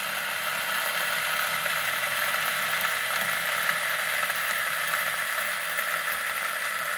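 Electric single-dose coffee grinder with 64mm Option-O Mizen Omni flat burrs grinding espresso beans: a steady motor whir with a grainy rasp. The grounds are clumping and coming out of the spout in bursts.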